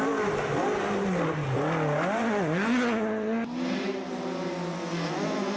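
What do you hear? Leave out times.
Millington Diamond four-cylinder rally engine driven hard, its pitch climbing and dropping again and again as it revs up, shifts and lifts off.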